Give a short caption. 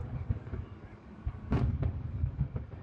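Aerial firework shells bursting.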